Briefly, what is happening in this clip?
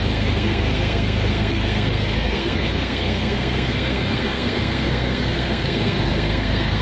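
Car engine running at low speed with steady road and cabin noise, heard from inside the car as it creeps along in slow traffic.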